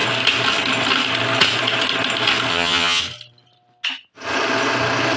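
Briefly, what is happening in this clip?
Glass marbles being crushed in a meat grinder: a continuous dense crunching and clattering of glass against the metal auger and cutting plate, over a steady low hum.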